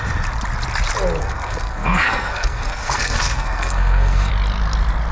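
Water sloshing and trickling in an ice hole as a musky is hauled up through it on a hand-pulled line, over a steady low rumble. There is a short breathy vocal sound about two seconds in.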